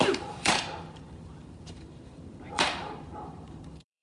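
Sharp leather smacks of a fastpitch softball popping into a catcher's mitt: two close together near the start and a louder one about three seconds in.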